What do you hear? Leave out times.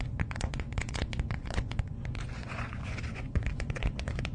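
Crinkly round packaging squeezed and rubbed by fingers close to a microphone, making a dense, steady run of crackles and crinkles.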